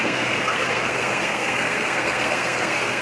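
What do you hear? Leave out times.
Tractor engine running steadily with a constant low hum, heard from on board as the tractor drives along.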